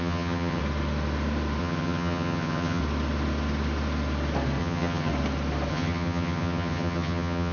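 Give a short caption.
Branson 4520 diesel tractor engine running steadily under load while the tractor pulls a box blade over dirt.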